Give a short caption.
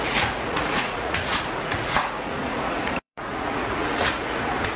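Large kitchen knife chopping onion on a plastic cutting board.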